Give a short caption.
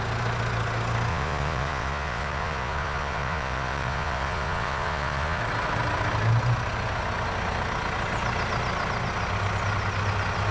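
Large farm tractor's diesel engine running steadily.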